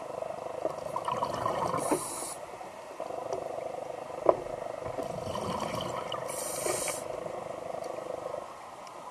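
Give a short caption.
Underwater sound of scuba regulator breathing.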